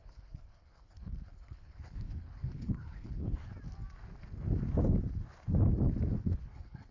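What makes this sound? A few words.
horse hooves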